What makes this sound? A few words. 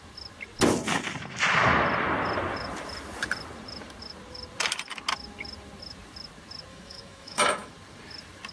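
rifle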